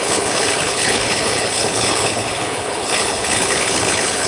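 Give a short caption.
Wood lathe spinning a wooden spindle while a hand-held chisel cuts into it, a continuous rasping scrape of steel on turning wood.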